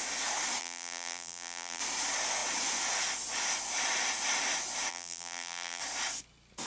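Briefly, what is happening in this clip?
Iwata Eclipse HP-CS airbrush spraying acrylic paint at about 1 bar.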